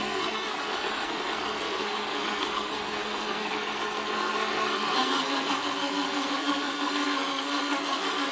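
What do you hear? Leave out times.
Countertop jug blender running steadily as it purées a jugful of soup.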